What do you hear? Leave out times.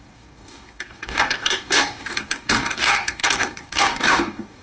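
Metallic clicking and jangling of bicycle drivetrain parts (the chain and the cog on the generator's motor spindle) being handled, in two busy bursts. Later a faint steady low hum comes in, with scattered lighter clicks and a couple of sharper ones.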